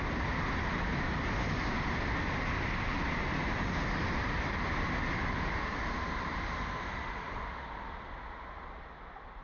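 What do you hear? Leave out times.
N700-series Tokaido Shinkansen train passing through the station at high speed without stopping.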